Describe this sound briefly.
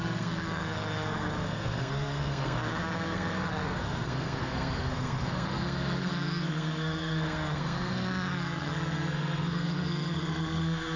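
The electric motors and propellers of a custom-built quadcopter, heard from the camera mounted on its frame: a loud buzz made of several pitches that rise and fall separately as the motor speeds change in flight. A faint steady high whine runs under it.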